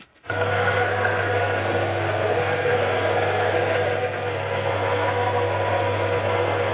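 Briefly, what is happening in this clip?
Bench drill press running while drilling through thin brass sheet.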